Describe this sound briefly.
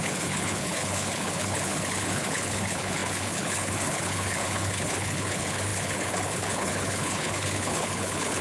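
Diesel engine of a Kubota DC-70 rice combine harvester running steadily at constant speed.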